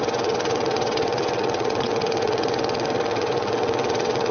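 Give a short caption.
Cine film projector running with a steady mechanical whirr from its motor and film transport.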